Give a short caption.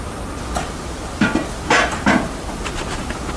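A shovel working the soil of a yard, giving a few short scrapes and knocks.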